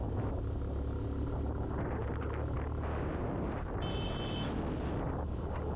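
Motorcycle engine running steadily as the bike picks up a little speed, with wind and road noise. A brief high-pitched tone sounds about three and a half seconds in.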